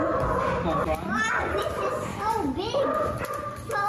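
A pet dog barking and whining repeatedly, mixed with children's voices.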